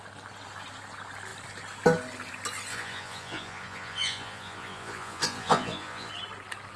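Hot oil bubbling with a steady hiss as fried gujiya are lifted out with a steel slotted spoon, oil trickling back into the pan. A few light metal clinks ring out, about two seconds in and twice more a little past the middle.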